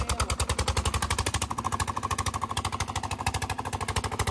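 Diesel engine running at a fast, even chugging beat. Its big-end bearing has only been patched up for temporary use and not yet replaced.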